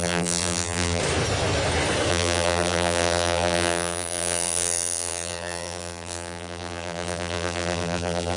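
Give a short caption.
Double-stack intermodal freight train passing at track speed: the steady rumble and rattle of the container well cars' wheels on the rails.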